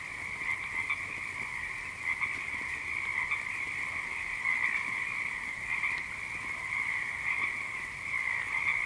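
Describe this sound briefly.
Chorus of frogs croaking, many calls overlapping.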